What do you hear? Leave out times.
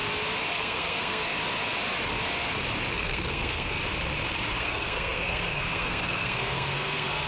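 Dirt-track race car engine, heard loud from inside the car at racing speed.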